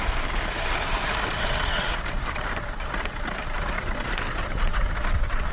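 Wind rumbling on the microphone over the hiss of a wooden dog sled's runners gliding on snow. The high hiss thins out about two seconds in, while the deep rumble carries on unchanged.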